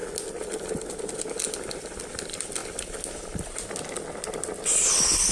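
Foil masala sachet crinkling as the spice powder is shaken into a kettle of hot Maggi noodles, with small crackles throughout. A louder burst of rustling comes near the end.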